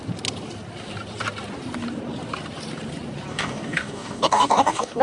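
Scattered crinkles and clicks of litter being picked up and stuffed into a plastic garbage bag, over a steady outdoor rumble. A voice calls out briefly near the end.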